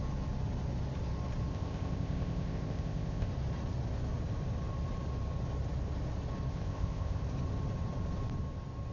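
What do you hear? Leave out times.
Steady low rumble of engine and road noise from inside a vehicle cruising on a highway, with a faint whine over it.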